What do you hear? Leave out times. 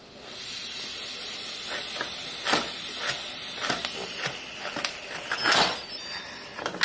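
Instant Pot lid being twisted and lifted off.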